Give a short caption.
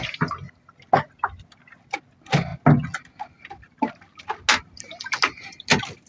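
Irregular wet splashes, drips and light knocks as a squid is hauled aboard on a hand line and taken off the jig over a plastic basket of squid.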